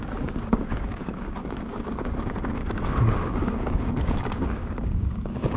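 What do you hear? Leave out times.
Kellys Swag 50 mountain bike riding down a dry, leaf-strewn dirt trail: tyres rolling and crunching through leaves and dirt, with many small clicks and knocks from the bike rattling over bumps and roots.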